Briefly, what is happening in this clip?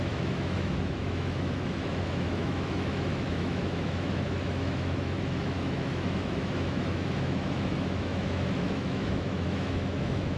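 A harbour ferry's engines running steadily underway, with the rush of its churning wake and wind.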